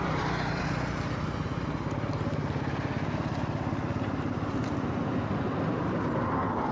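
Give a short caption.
Motor vehicle engine noise from passing traffic.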